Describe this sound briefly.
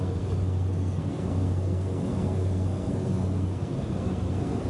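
Cabin noise of a small propeller plane taking off and climbing: the engine and propeller drone loud and steady, with a strong deep note.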